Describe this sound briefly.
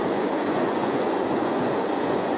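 Freight train wagons rolling past on the rails.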